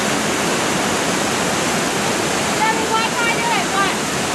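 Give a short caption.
A creek waterfall cascading over granite ledges and boulders: a loud, steady rush of falling water.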